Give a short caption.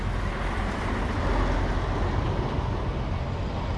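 Busy town-street traffic: engines of passing cars, buses and trucks rumbling steadily, with vehicle horns tooting.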